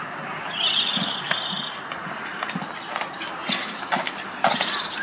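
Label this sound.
birds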